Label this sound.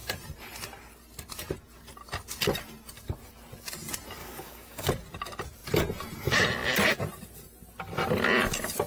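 drain hose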